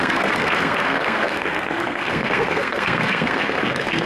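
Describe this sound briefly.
Audience applauding, a dense steady clapping, with a few voices in the crowd.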